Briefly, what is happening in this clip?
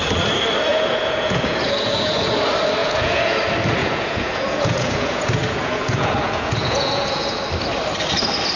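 Basketball bouncing on a hardwood court, with players' voices, in a large, echoing hall.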